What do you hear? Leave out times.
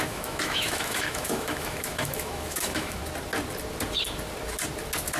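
Oriental turtle dove pecking seed off a wooden bird-table board: a run of sharp taps.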